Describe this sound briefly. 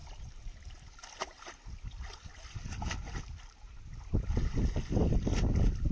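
Pond water splashing and pouring off a cast net as it is hauled in by hand and lifted out of the water, with scattered drips and splashes.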